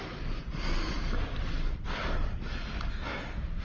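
A player breathing hard and close to the microphone, a hissing in-and-out about once a second, over a low room rumble.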